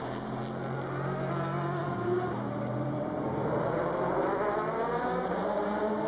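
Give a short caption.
Le Mans prototype and GT race cars accelerating out of a slow corner one after another. Their engines rise in pitch through the gears in repeated stepped sweeps, several cars overlapping continuously.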